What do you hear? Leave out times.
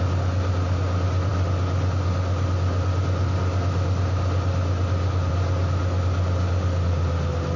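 Vehicle engine idling, heard from inside the cab.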